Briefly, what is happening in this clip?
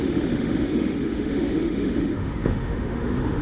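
Boeing 777's jet engines running at taxi power.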